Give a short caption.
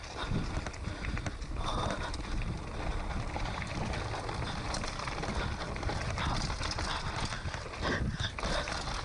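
Mountain bike ridden fast down a dirt forest trail: steady wind buffeting on the camera microphone and tyre rumble, with frequent knocks and rattles as the bike goes over roots and bumps.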